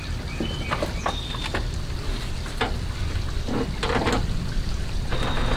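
Scattered light clicks and knocks of hands working on parts in a pickup's engine bay, over a low outdoor rumble, with high bird chirps and a brief high trill near the end.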